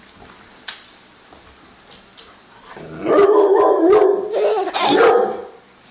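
A dog howling in long, wavering calls for about three seconds, starting about three seconds in, with a short falling yelp at the very end.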